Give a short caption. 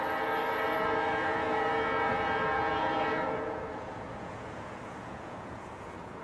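Locomotive multi-chime air horn sounding the grade-crossing signal.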